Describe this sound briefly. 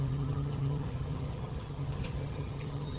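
Inside an Alexander Dennis Enviro500 double-decker bus on the move.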